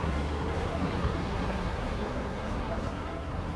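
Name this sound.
crossing bell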